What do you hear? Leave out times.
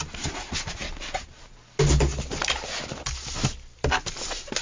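Cardboard shipping case being opened and unpacked by hand: packing tape tearing, cardboard scraping and rustling, and knocks and thuds as the inner cases and boxes are pulled out and set down.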